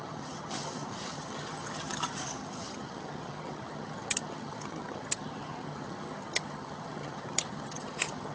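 Twigs burning in a Bushbox Micro Pocket folding wood stove, with a steady background hiss and several sharp single pops of crackling wood, mostly in the second half.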